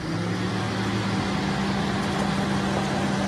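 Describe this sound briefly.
Steady low engine hum of a motor vehicle.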